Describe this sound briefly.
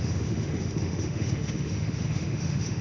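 Insects chirping in short, repeated high-pitched notes over a steady low rumble.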